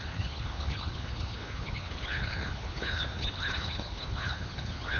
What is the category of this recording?
Soundscapes > Nature